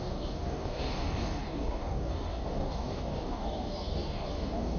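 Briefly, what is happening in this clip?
Outdoor ambience: a steady low rumble and background noise, with scattered short high-pitched ticks throughout.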